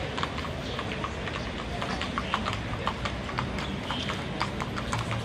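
Hooves of a pair of horses pulling an open carriage, clip-clopping on the road as they trot past in a quick, uneven run of knocks, several a second.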